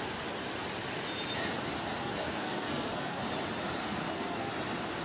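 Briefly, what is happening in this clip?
Floodwater rushing and churning as it pours around a concrete pipe lying across a flooded street, a steady loud rush.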